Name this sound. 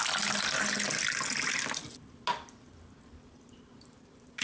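pouring water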